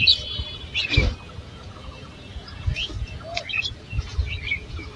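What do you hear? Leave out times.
Small birds chirping and twittering, faint.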